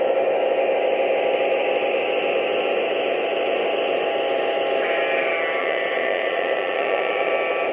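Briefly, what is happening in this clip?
Atlas O 3-rail EMD F7 diesel locomotives' onboard sound system playing the diesel engine running under way, a steady drone through the model's small speaker, with the train rolling on the track.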